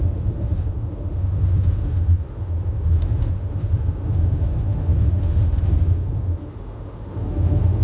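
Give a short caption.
Car driving on a paved two-lane highway, heard from inside the cabin: a steady low rumble of tyres on the road and the engine running.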